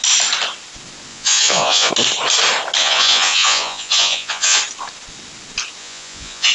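Computer keyboard typing: faint, irregular keystrokes in uneven runs, thinning out near the end.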